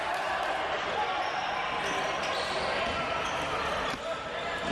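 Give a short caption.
Rubber dodgeballs being thrown and bouncing off a hardwood gym floor and walls, amid a constant din of many players' overlapping shouts and calls, echoing in a large hall.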